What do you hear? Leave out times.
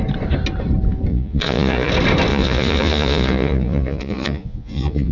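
Ford Model T's four-cylinder engine running while the car is driven.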